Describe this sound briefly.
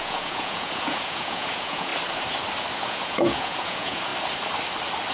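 A heavy log knocking against the logs beneath it as it is rolled and shifted by hand.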